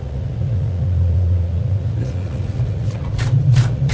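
Tarot cards being handled and shuffled by hand, giving a quick run of crisp paper snaps in the last second or so, over a steady low rumble.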